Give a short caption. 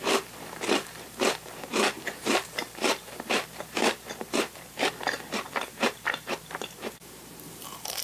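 Close-miked chewing of chocolate-coated Oreo cookies.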